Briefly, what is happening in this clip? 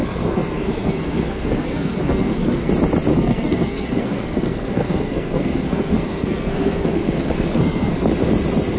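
A vehicle driving along a wet road.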